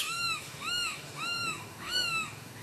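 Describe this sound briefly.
Baby macaque crying.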